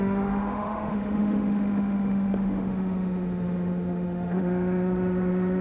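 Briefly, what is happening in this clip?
Suzuki GSX-R sport bike's inline-four engine running at speed, its note holding mostly steady with small rises and falls.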